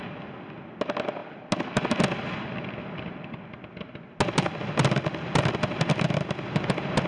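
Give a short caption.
Fireworks display: a single boom.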